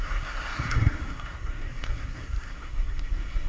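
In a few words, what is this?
skis on snow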